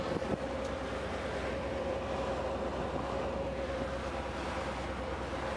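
Passenger boat's engine running steadily under way: a low hum with a steady whining tone over it, and wind and water noise on the microphone. Near the end the wind buffeting gets louder and rougher.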